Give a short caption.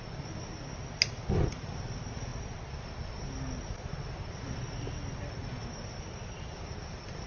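Jungle insects holding one steady, high-pitched drone over a low background hiss.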